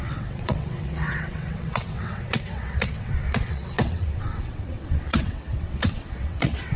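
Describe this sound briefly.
Heavy chopping knife striking through a giant trevally's head on a wooden chopping block.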